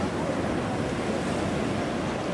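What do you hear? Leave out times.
Ocean surf breaking and washing across a flat rock shelf, a steady rushing noise.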